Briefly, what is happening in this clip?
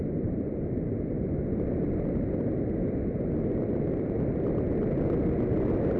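Loud, steady rush of airflow buffeting the microphone of a camera mounted on a Solius radio-controlled glider in flight.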